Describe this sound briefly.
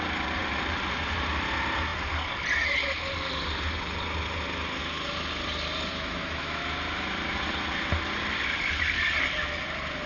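Go-kart motor running at speed, its pitch rising and falling as the kart speeds up and slows through the corners, with heavy low wind rumble on the microphone.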